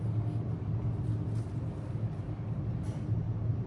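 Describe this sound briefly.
A steady low mechanical hum with a few faint steady tones above it, and scattered light clicks.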